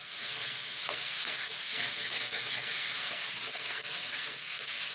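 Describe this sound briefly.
Ground green pea masala sizzling as it fries in oil in a kadhai, with a metal spatula scraping and stirring it against the pan; the mix is being cooked until its moisture dries off.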